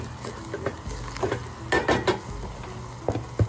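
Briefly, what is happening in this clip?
Food sizzling as it is stir-fried in a pan, with a utensil scraping and knocking against the pan throughout.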